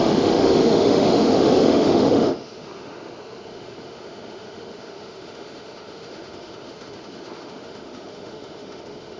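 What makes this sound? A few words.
balloon burner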